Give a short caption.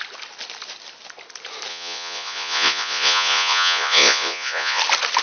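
Small dogs, among them a Cavalier King Charles spaniel, running and wading through a shallow forest stream, their paws splashing the water and rustling wet leaves.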